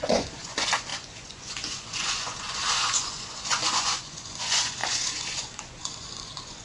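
Pop Rocks being eaten: the candy packet crinkles as it is tipped into the mouth, with a sharp tap about a third of a second in, then a few seconds of soft crackling that fades out.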